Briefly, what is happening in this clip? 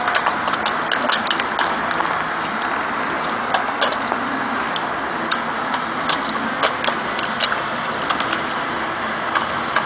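Koi smacking and slurping at the water surface as they bite at a floating food ball.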